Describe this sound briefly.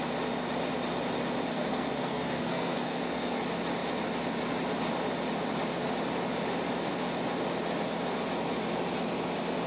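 Light aircraft's piston engine and propeller running steadily at cruise power, heard loud from inside the cockpit.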